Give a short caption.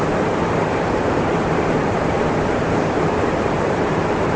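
Steady, unchanging droning noise with a low hum running through it, loud and even, with no separate events.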